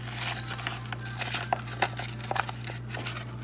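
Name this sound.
seasoning packet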